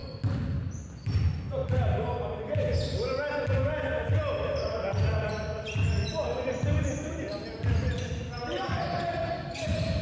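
Basketball dribbled on a wooden sports-hall floor, a steady run of low thumps about one and a half a second, echoing in the large hall. Short gliding squeaks, typical of trainers on the court, come and go over the thumps.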